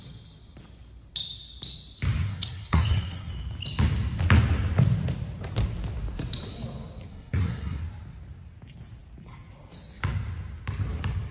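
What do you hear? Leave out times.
Basketball dribbled and bounced on a hardwood gym floor, a run of dull thuds, mixed with short high squeaks from sneakers on the court.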